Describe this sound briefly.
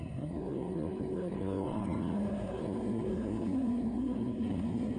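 Ferrari 360 Modena's 3.6-litre V8, heard from inside the cabin, pulling hard under acceleration with its pitch climbing steadily.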